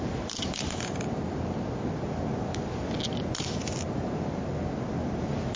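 Short sharp clicks and taps from a partly evacuated glass demonstration tube being turned over, with a dime inside dropping onto the tube's end. They come in small clusters about half a second in and just before three and a half seconds in, over a steady faint hiss.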